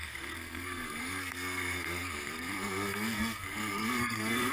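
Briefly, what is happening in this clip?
Dirt bike engine with a freshly rebuilt top end, revving hard and repeatedly. Its pitch climbs and drops over and over as the throttle opens and closes and the gears change, with louder surges several times.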